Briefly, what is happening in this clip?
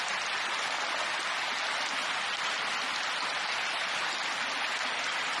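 Steady rain falling, an even hiss with a few slightly louder individual drops.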